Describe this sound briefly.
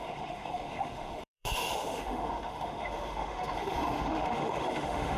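Scuba regulator breathing underwater: a hiss on each of three slow inhalations and a bubbling rumble of exhaled air between them.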